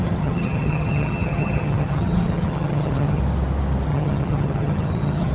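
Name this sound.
bird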